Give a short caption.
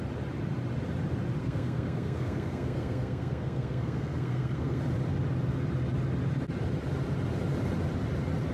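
Steady drone of a car driving at highway speed, heard from inside the cabin.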